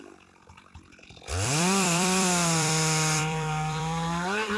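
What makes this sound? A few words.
chainsaw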